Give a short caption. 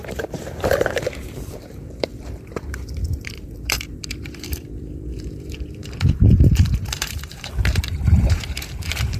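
Close handling noises: scattered sharp clicks and rustles.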